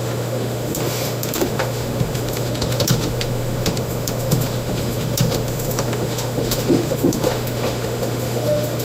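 Computer keyboard typing: scattered keystrokes in short, irregular runs, over a faint steady hum.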